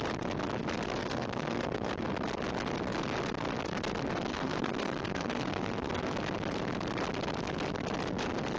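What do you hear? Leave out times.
A Jeep CJ7 driving steadily on a paved road, heard as a continuous rush of wind over the microphone mounted outside the vehicle, mixed with tyre and road noise.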